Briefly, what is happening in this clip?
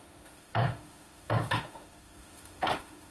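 A deck of tarot cards shuffled by hand, giving short bursts of rapid papery clicking with brief pauses between.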